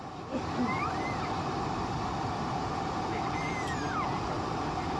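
Steady cabin noise inside a Qantas Boeing 747-400ER on the ground after landing: engine and airflow noise with a constant hum.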